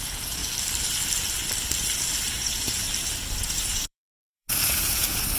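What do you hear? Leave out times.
Steaks searing in a pan of hot fat over a campfire: steady sizzling with a few sharp pops.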